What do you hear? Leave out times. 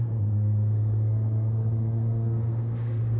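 Toyota Celica GT-Four's turbocharged four-cylinder engine heard from inside the cabin while driving.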